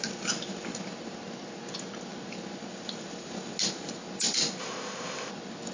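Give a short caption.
Blue crab shells being cracked and picked apart by hand.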